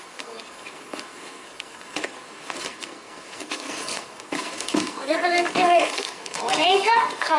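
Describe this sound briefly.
Gift wrapping paper and ribbon crinkling and rustling as a present is unwrapped, mostly faint.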